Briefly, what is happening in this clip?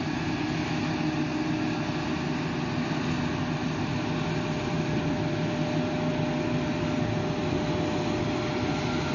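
Combine harvester running steadily under load, its Slavyanka UAS two-drum stripper header stripping standing wheat; a loud, even machine noise with a steady engine hum.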